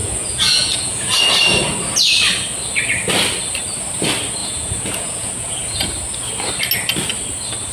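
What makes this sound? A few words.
hand tools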